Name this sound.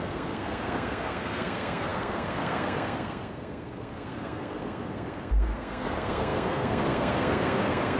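ocean waves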